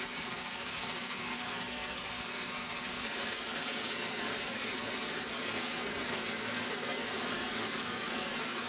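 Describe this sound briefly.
Ultra-high-pressure water jet (1000–2500 bar) stripping paint and rust from ship steel for painting: a steady loud hiss over the steady hum of the high-pressure pump unit.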